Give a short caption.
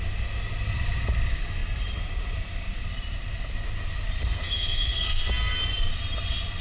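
Ducati Monster's L-twin engine running at low speed as the motorcycle rolls slowly, heard as a steady low rumble.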